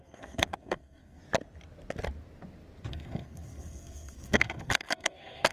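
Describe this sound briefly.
Handling noise from a camera carried on the body: irregular clicks, knocks and rubbing as it bumps against clothing while the wearer moves.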